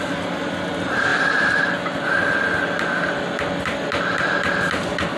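Thick sauce being emptied from a plastic bowl into a slow cooker's crock. From about halfway there is a quick run of sharp taps, about four a second, as the bowl is worked to get the last of the sauce out.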